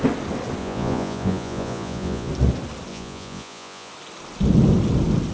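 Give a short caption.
Thunderstorm: two rolls of thunder over steady rain.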